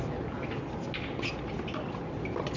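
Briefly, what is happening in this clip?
Tennis balls struck by rackets and bouncing on a hard court.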